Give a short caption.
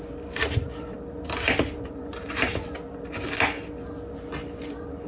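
Knife chopping a red onion on a plastic cutting board: separate, irregular knife strokes.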